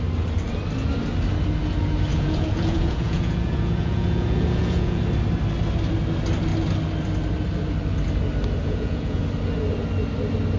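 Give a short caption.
MAN 18.240LF single-deck bus's diesel engine and driveline heard from the rear seats while under way.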